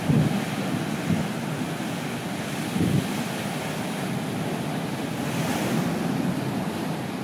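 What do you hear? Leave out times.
Lake Superior waves breaking and washing over a rocky shoreline, a steady surf hiss that swells a few times, with gusts of wind buffeting the microphone.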